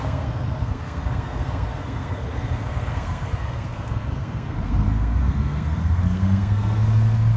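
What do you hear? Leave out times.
Hino J08E diesel engine running.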